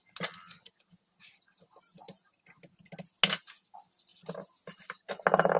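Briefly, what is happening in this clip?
Soft clicks and taps of a soldering iron and screwdriver working on a 12 V sealed battery's terminal.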